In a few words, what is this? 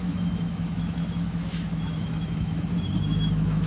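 car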